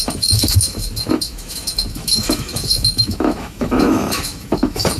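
Two cats playing with a wand toy on carpet: irregular thumps and scuffles of paws, a heavier thump about a second in, and a short low cat growl around four seconds in.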